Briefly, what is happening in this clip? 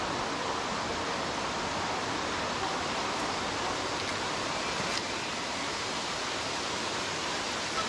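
A steady rushing outdoor background noise.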